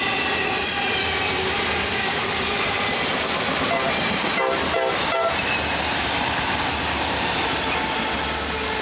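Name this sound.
freight train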